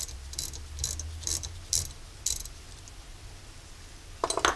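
Ratcheting wrench clicking in short runs about every half second as it is worked back and forth on a nut welded to a seized brake bleeder screw on a cast-iron caliper, easing the broken bleeder out. About four and a half seconds in comes a louder cluster of metal clicks.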